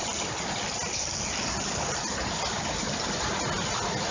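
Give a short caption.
Heavy rain pouring down steadily, an even hiss.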